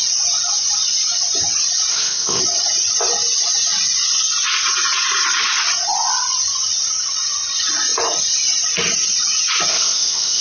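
Potato sticks deep-frying in hot oil: a steady sizzling hiss, with a few short clicks and knocks of the spatulas and a metal mesh strainer against the pan, mostly in the second half.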